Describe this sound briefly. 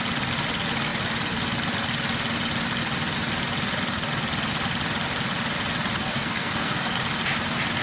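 Anzani Iron Horse walk-behind tractor engines running steadily under load while pulling ploughs, a fast continuous knocking beat.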